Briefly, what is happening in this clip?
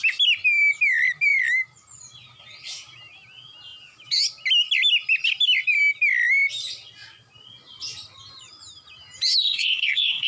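Oriental magpie-robin singing.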